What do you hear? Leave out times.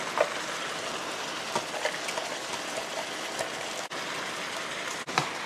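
Chicken and chopped vegetables frying in an electric skillet: a steady sizzle, with a few light clatters as the raw vegetables are tipped in from a metal bowl and stirred with a spatula.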